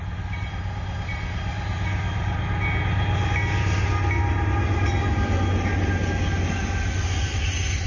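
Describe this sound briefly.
Norfolk Southern freight train passing.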